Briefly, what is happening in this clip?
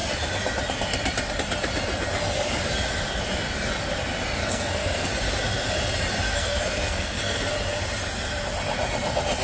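Norfolk Southern double-stack intermodal freight train rolling past steadily: a continuous low rumble of steel wheels on rail, with a few scattered clacks as the well cars pass over the rail joints.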